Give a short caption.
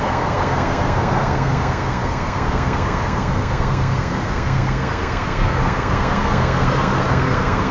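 Steady low rumble and hiss of background noise.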